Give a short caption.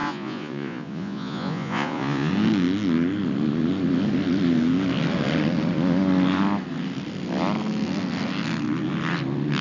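Several motocross dirt bikes racing past, their engines revving up and down as riders work the throttle through turns and jumps. The engine sound changes abruptly a couple of times where the footage cuts between clips.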